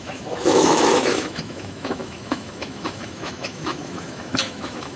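A loud slurp from a small bowl held to the mouth, about a second in, lasting under a second. After it come quiet eating noises: chewing and scattered small clicks as fingers work food on a plate.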